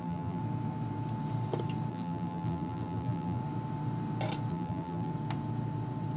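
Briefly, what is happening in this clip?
Hot oil sizzling steadily in a frying pan as spoonfuls of banana fritter batter fry, over a steady hum, with scattered light clicks of a spoon against the bowl and pan.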